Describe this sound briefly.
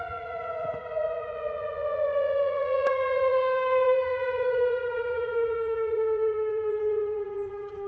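Tornado warning siren sounding one long wail that slowly falls in pitch as it winds down.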